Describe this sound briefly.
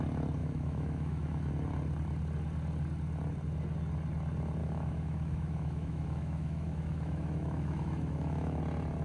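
North American Harvard's Pratt & Whitney R-1340 nine-cylinder radial engine running steadily at low power as the aircraft taxis, with its propeller turning.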